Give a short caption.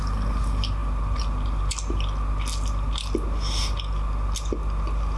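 Close-up wet chewing and lip-smacking of a person eating peanut-sauced oxtail, tripe and rice by hand, full of short sticky clicks and squelches.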